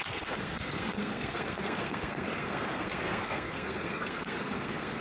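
Shoreline ambience: a few splashes in shallow muddy water at the start, then small birds chirping over and over with short high calls, with a few scattered clicks.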